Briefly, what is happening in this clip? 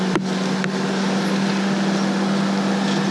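Jeep Wrangler engine running steadily at low revs as the Jeep creeps along a rutted dirt trail.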